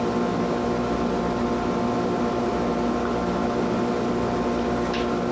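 Steady electrical-sounding background hum made of several even tones over a faint hiss, with one small click near the end.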